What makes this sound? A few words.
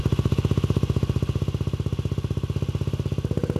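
scooter engine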